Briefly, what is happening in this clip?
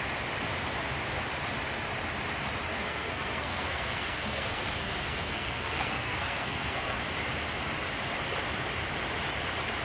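A shallow stream rushing over a stony bed, giving a steady hiss of running water.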